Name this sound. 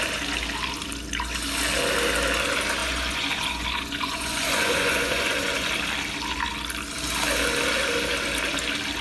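tap water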